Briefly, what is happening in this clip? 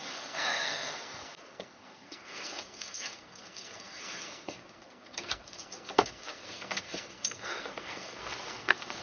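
A bunch of keys jangling, with many small metallic clicks as a front door is unlocked and opened.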